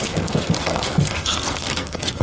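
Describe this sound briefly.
Albino ferret kits scuffling and wrestling in fabric bedding in a wire cage: rustling with scattered clicks and taps, and a low rumble now and then.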